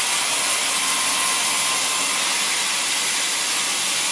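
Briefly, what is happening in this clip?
Band sawmill running and sawing a teak log: a steady, bright mechanical noise from the blade and its drive, changing in tone a couple of times.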